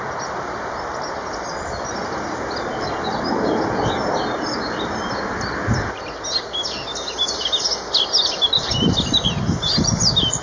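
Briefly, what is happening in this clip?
Small garden birds chirping over a steady outdoor hiss.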